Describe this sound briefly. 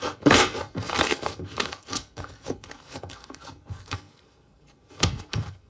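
White foamy slime being squeezed, stretched and pressed by hand, giving dense runs of crackling, squishing pops.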